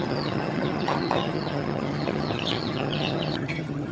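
A wooden spatula knocks twice against a clay cooking pot about a second in, over a low steady background noise. Small birds chirp repeatedly in short, quick, falling notes throughout.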